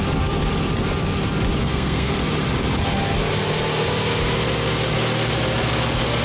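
Fishing boat's engine running steadily, a loud continuous drone.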